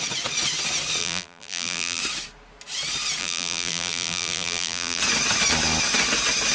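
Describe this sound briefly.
Small electric motor driving a Lego Technic vehicle's plastic gear train, a steady whirring and gear chatter.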